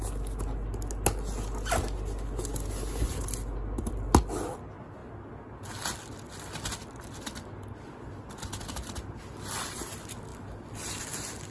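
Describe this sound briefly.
Hands unboxing a cardboard parcel: packing tape tearing and cardboard rustling and scraping in irregular bursts.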